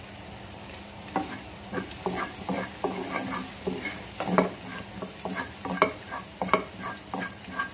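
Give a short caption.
Spatula scraping and knocking against a frying pan as shrimp and vegetables are stir-fried, over a steady sizzle of hot oil.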